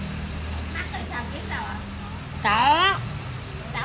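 A vehicle engine runs close by with a steady low hum. About two and a half seconds in, a person's voice calls out once, loud, its pitch rising then falling.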